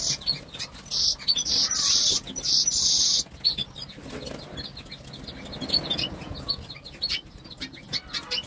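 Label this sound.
canary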